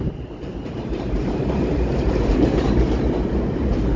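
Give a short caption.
R142 subway train pulling into the station and slowing to a stop.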